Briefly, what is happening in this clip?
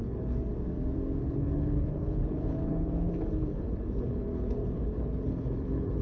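Car engine accelerating hard from a standstill: a quiet idle.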